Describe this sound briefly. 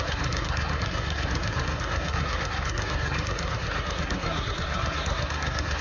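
Engine of a Mastermind self-propelled spray machine idling, a steady, deep even running sound.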